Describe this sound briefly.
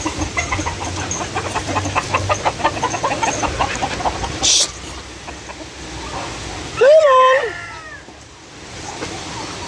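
Roosters on a gamefowl farm.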